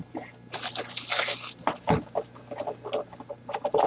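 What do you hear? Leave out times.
Crinkling and rustling of packaging with many small clicks and taps as a sealed box of trading cards is opened.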